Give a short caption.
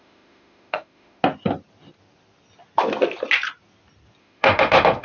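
Small plastic toy kitchen pieces being handled and set down.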